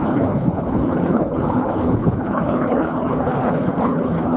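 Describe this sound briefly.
Eurocopter EC155 B1 (Airbus H155) helicopter flying over, heard as a loud, steady drone of rotor and turbine noise with a faint steady hum.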